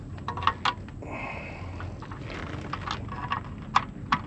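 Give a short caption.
Irregular small clicks and scrapes of a screwdriver working the ground lug screws, with wires being handled inside an AC service disconnect box.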